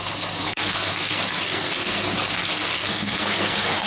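Gram-flour-battered panga fish fillets sizzling steadily as they shallow-fry in hot oil in a kadai, with faint clicks of a steel slotted spoon turning them. The sizzle breaks off briefly under a second in, then carries on slightly louder.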